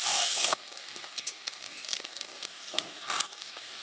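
Potato chunks frying in hot mustard oil, a dense sizzle that cuts off abruptly under a second in. Then comes a quieter stretch of scattered light clicks and scrapes from a hand gathering ground paste off a stone grinding slab.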